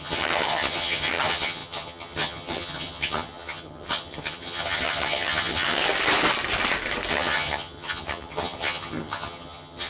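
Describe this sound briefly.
Trading-card pack wrappers crinkling and tearing open, and cards being slid and handled, in crackly bursts with short pauses. A few soft low knocks come now and then.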